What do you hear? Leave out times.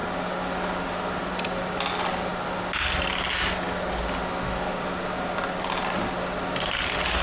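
Computer keyboard typing in short bursts of key clicks with pauses between.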